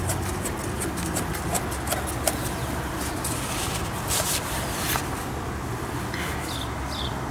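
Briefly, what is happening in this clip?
Small clicks and scrapes as a speedometer cable's threaded metal nut is screwed by hand onto the drive output of a SpeedBox speed converter, over a steady low hum.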